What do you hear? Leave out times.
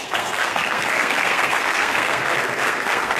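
Audience applauding.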